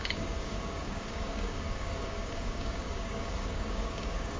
Soundscapes > Other
Bandwidth module with wavelength frequencies (Red, Blue, Yellow). Filter with White noise, affords Yellow in bandwidth spectrum && 528 Erlang Red.
Noise, GaSaTaRaXa, Motorway, Ambient, Atmosphere, Cinematic, OyXaEl, WaVaPaAl, Highway, Ride, A-Xathoth, Transport, Transportation, Drive, Travel, Road